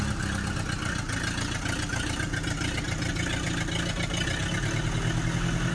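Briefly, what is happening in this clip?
Tractor engine running steadily, its speed rising and falling a few times.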